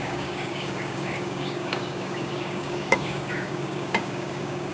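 Sardines with jackfruit and eggplant sizzling in a nonstick pan as a plastic spatula stirs them, with about three sharp knocks of the spatula against the pan. A steady low hum runs underneath.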